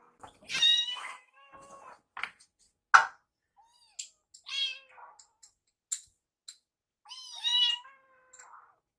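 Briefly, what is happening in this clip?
Two young kittens meowing over and over in short, high-pitched calls, begging for food.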